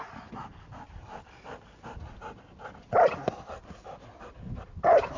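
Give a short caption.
German Shepherd Dog barking repeatedly at a protection helper during protection work.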